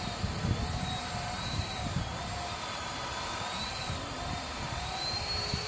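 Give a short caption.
A motor runs steadily with a high whine whose pitch wavers slightly, over an irregular low rumble.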